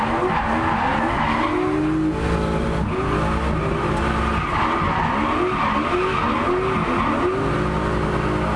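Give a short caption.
Turbocharged 1UZ-FE Lexus V8 in a Nissan 200SX drift car, heard from inside the cabin, revving up and down again and again through a drift run and held steady at times, with tyres skidding and squealing.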